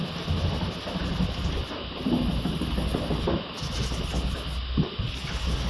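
Hands rubbing and sliding over the primed, sanded hood of a car, a scattered rustling, over a steady low hum and hiss.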